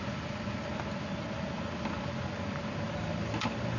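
Steady low mechanical rumble with faint steady tones, and a single sharp click about three and a half seconds in as a hand works a metal hose fitting.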